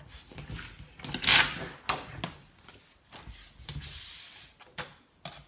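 Cardstock being handled and pressed onto a plastic cutting mat: a loud paper rustle about one and a half seconds in, a few sharp taps and clicks, and a brief hiss of paper sliding around four seconds in.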